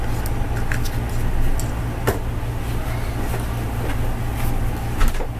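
Scattered clicks and knocks of a small metal-and-plastic tripod and its phone clamp being handled and fitted together, with sharper knocks about halfway through and near the end, over a steady low hum.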